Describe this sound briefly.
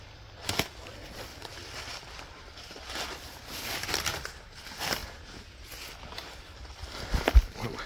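Footsteps pushing through dense undergrowth: irregular crunching and crackling of dry leaves, palm fronds and ferns underfoot.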